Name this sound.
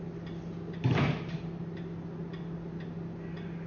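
ticking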